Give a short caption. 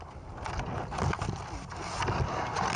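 Handling noise: rubbing, knocking and clattering on the camera payload as it is moved and carried, over a constant low rumble.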